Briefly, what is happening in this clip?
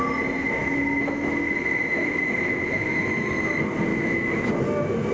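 Running sound aboard a Meitetsu 6000 series motor car.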